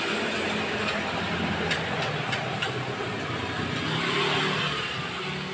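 A motor vehicle engine running and passing by, its hum and noise swelling through the middle and easing off near the end, with a few light clicks.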